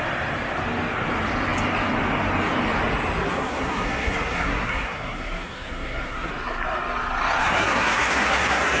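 City street traffic: a steady rumble of passing vehicles, with one vehicle's tyre hiss swelling near the end.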